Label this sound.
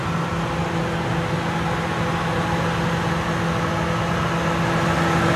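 car engine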